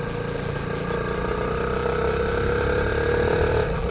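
Motorcycle engine running on the move, its pitch climbing slowly as it accelerates, then dipping briefly near the end before carrying on.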